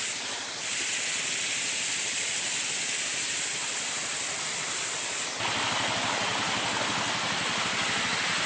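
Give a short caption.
Small forest waterfall pouring over a mossy rock face into a creek.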